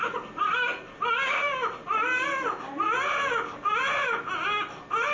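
Newborn baby crying in short rhythmic wails, each one rising and falling in pitch, about one and a half a second: a hungry newborn's cry.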